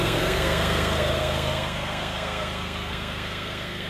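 Can-Am side-by-side's engine running as the machine pulls away, a steady drone that fades gradually as it drives off.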